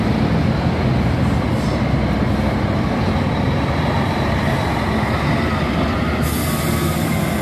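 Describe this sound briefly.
Diesel intercity coach engine running as the coach drives slowly past close by.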